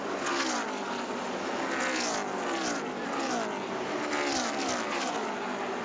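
NASCAR Sprint Cup stock cars racing past one after another at speed, their V8 engines dropping in pitch as each goes by, about one a second.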